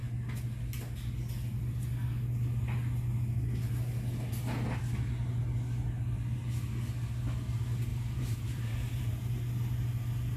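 Steady low hum, with a few faint clicks and rustles over it.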